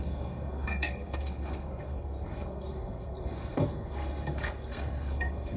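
Light clinks and knocks of a ceramic coffee canister, its lid and a wooden scoop being handled while coffee is scooped out, with a sharper knock about three and a half seconds in and a louder low thump near the end, over a steady low hum.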